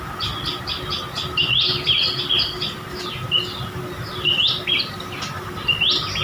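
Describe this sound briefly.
Small birds chirping faintly: short, sharp high calls repeated in irregular runs.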